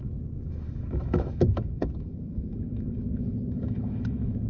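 Fishing reel being cranked on a kayak: a few sharp knocks about one and a half seconds in, then a steady whirr from about halfway on, over a low rumble.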